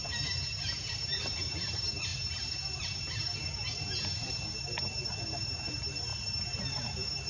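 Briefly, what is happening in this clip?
Steady background: a constant high whine made of several steady tones over a low hum.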